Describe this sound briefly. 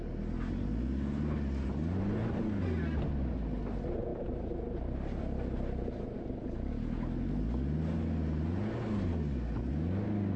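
2003 Nissan Patrol Y61's 3.0-litre turbo-diesel engine under load climbing over rocks.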